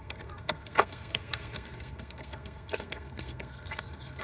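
Scattered small metallic clicks as a Torx bit screwdriver turns and seats the screw holding a new throttle position sensor to the throttle body, over a low steady hum.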